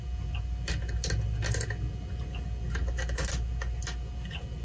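Scattered light clicks and taps of small metal clock parts being handled and fitted as the synchronous motor's rotor is set back into the Telechron clock movement, about half a dozen spread unevenly, over a faint low hum.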